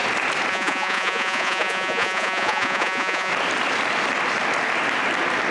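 Audience applauding: loud, steady clapping that starts at once and holds without a break.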